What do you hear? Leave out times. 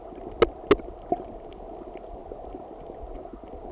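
Underwater ambience picked up by a camera on a coral reef: a muffled, wavering water rumble with scattered sharp clicks and cracks, louder ones several times.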